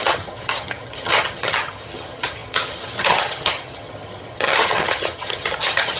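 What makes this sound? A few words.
paper bag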